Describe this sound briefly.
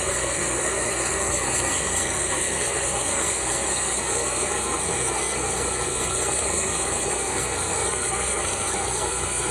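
Handheld gas torch burning with a steady, unbroken hiss as its flame is played over a wooden axe handle to scorch it dark.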